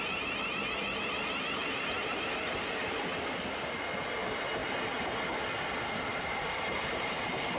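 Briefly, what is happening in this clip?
Southeastern class 707 City Beam electric train running past close by: a steady loud rumble and wheel clatter with a high, wavering whine.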